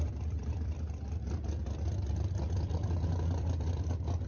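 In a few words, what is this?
car engine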